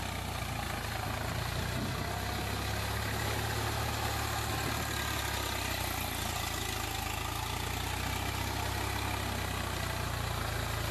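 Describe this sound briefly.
Swaraj 735 FE tractor's three-cylinder diesel engine running steadily under load, its cage wheels churning through the mud of a flooded paddy field during puddling.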